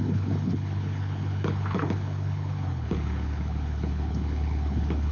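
A steady low hum, which shifts lower about two and a half seconds in, under a few sharp clicks and knocks about one and a half seconds in from handling raw octopus over a plate and cutting it on a wooden board.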